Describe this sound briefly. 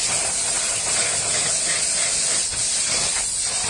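Pressure washer jet hissing steadily as it blasts water onto a truck's wheel and tyre, with spray spattering off the rim.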